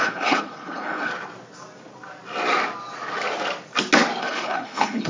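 Tech Deck fingerboard on a wooden tabletop: short rolling swishes of its wheels, then a sharp clack about three and a half seconds in as the board snaps against the table, with a couple of lighter taps after it.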